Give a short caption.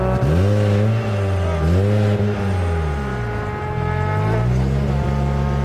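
Ford Fiesta ST rally car's engine pulling away hard from a standing start, its pitch climbing steeply and breaking at each gear change. Further on the revs rise and fall repeatedly as the car brakes and accelerates along the stage.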